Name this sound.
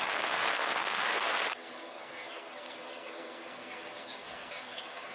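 rain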